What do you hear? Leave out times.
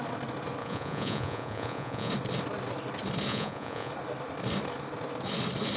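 Belt-driven coil winding machine running steadily, winding copper wire onto a transformer bobbin, with irregular short louder bursts of noise over its hum.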